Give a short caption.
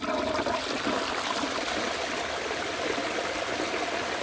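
Old Royal Doulton 'Ribble' P-trap WC pan being flushed.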